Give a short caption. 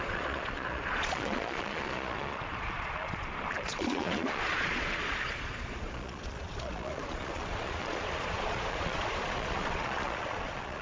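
Small sea waves breaking and washing on a shingle beach, coming in surges.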